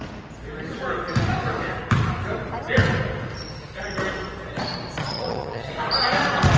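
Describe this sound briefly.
Basketballs bouncing on a gym floor in quick repeated strikes during a game, with sneakers squeaking and voices calling out, all echoing in a large hall.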